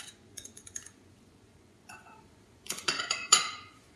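Light clicks of glassware and a wire whisk as melted butter is poured into a glass mixing bowl, then a short burst of a wire whisk clicking and scraping against the glass bowl about two and a half seconds in, the loudest part.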